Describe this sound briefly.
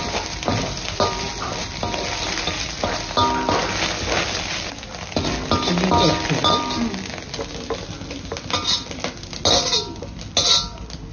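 Eggs sizzling as they scramble in a wide kadai.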